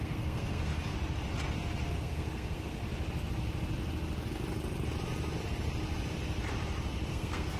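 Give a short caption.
Kobelco hydraulic excavator's diesel engine running steadily as it works: a low drone with scattered sharp knocks.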